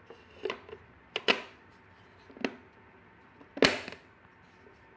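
Sharp knocks of a laser-cut wooden box's panels being handled and closed: four short knocks about a second apart, the last one the loudest.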